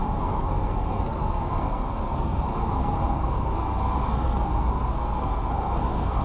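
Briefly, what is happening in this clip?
Cockpit noise of a Cessna 172D in flight: the propeller-driven Continental O-300 six-cylinder engine drones steadily over airflow noise.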